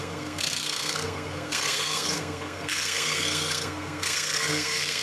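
Wood lathe running with a steady motor hum while a gouge cuts a spinning piece of pale wood, the shavings hissing off in repeated passes about a second long with short breaks between them.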